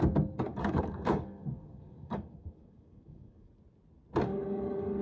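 A quick run of clicks and clacks from the Canon PIXMA MP250 inkjet printer, then about four seconds in a steady motor whine starts as the printer runs its preparing cycle after the error 5200 reset.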